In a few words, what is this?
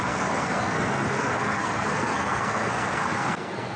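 stream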